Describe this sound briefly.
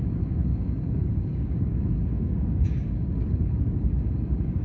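Jet airliner cabin noise on approach: a steady low rumble of the engines and rushing air heard from a window seat, with a faint steady high whine and a few faint ticks.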